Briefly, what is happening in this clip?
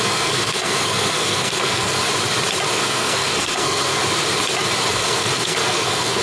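Aluminum corrugated fin machine running steadily: a dense, even mechanical whir and hiss with faint ticks, as the corrugated fin strip is fed through.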